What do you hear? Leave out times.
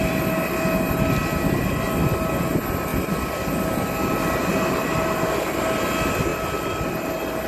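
Jet aircraft turbine running steadily.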